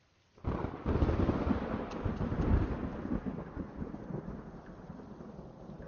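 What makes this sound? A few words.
thunder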